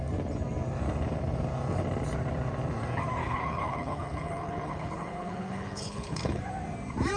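Drag-racing car engines revving hard at the start line, then a car launching down the strip, with a sharp squeal near the end.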